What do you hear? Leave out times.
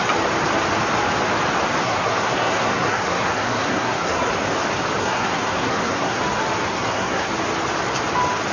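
Steady rain falling, an even hiss.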